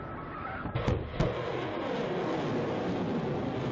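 Steady rushing roar of a Kalibr cruise missile's rocket booster launching from a warship, with two sharp clicks about a second in.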